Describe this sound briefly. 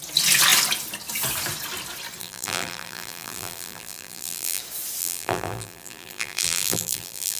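Washing up at a stainless steel kitchen sink: tap water running and splashing while a glass water bowl is rinsed.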